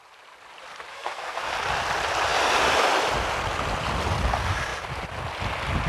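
Small waves washing up a shingle beach, with gusty wind buffeting the microphone in uneven low rumbles. The sound fades in over the first couple of seconds.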